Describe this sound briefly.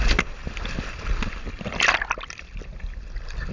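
A dog wading and swimming in a river, its legs splashing and sloshing the water, heard through a camera strapped to its back, with a constant low rumble of wind and movement on the microphone and scattered knocks.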